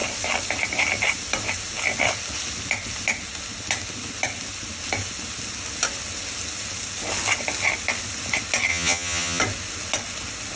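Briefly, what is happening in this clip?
Shredded beef sizzling steadily in a frying pan as a slotted metal spoon stirs it, with frequent sharp clicks of the spoon against the pan.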